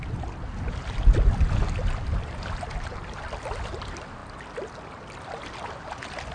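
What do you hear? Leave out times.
Water sounds: irregular light splashes and lapping trickles.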